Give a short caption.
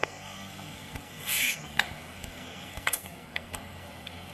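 Small metallic clicks and taps of a hand-held Allen key working the screws of a motorcycle's belly-pan cover.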